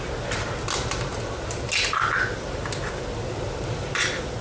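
An eggshell being broken open and emptied over a Thermomix mixing bowl: a few faint scattered clicks and crackles over a faint steady hum.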